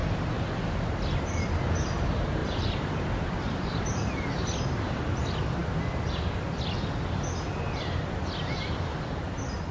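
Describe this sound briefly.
Outdoor ambience.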